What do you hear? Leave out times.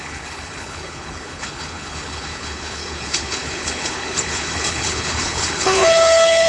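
LDH diesel-hydraulic locomotive hauling a passenger train approaches with its engine growing louder.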